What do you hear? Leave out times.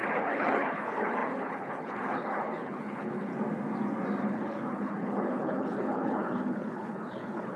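Jet noise of Aermacchi MB-339 jet trainers' turbojets flying past overhead.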